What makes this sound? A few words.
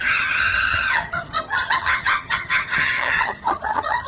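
laughter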